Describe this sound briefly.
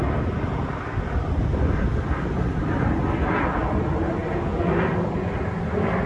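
Steady low rumble of a Blue Angels F/A-18 Super Hornet's jet engines as the solo jet approaches low and fast over the water on a sneak pass.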